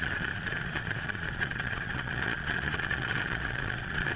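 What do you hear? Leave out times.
Harley-Davidson touring motorcycle's V-twin engine running at road speed, with wind and road noise.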